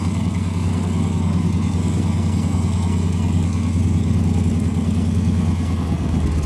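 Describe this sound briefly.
Biplane's piston engine running as it taxis close past, getting louder as it nears.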